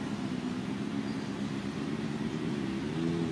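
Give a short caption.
An engine running steadily nearby.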